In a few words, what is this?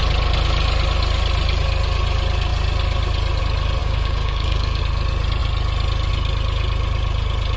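tractor engine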